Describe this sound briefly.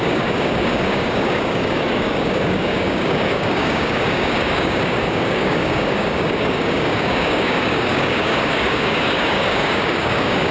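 Loud, steady rush of airflow over the wing-mounted camera's microphone on an Airborne XT Tundra weight-shift trike in flight, blended with the drone of its engine and pusher propeller.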